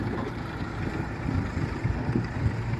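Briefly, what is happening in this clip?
Massey Ferguson 1035 DI tractor's three-cylinder diesel engine working under load as it hauls a trolley heaped with soil, running steadily with uneven louder swells.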